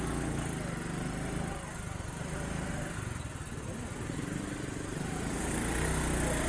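Motorcycle engine running as it rides along, easing off about one and a half seconds in and pulling harder again about five and a half seconds in.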